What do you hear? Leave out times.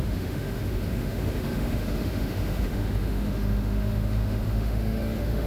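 Truck's engine running and steady low road rumble while driving, heard from inside the cab.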